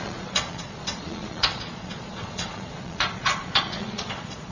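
Light metallic clicks and taps of 3/8-inch bolt, washer and nut hardware against a skid-plate strap bracket as a nut is threaded on by hand, about nine clicks at irregular spacing.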